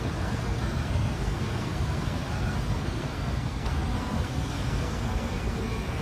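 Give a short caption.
Street ambience of slow, queued traffic: a steady low rumble of car engines, with scattered voices of people walking by.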